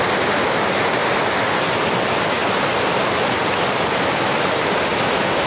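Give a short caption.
Mountain stream rushing and splashing over a cascade of boulders, a steady continuous water noise.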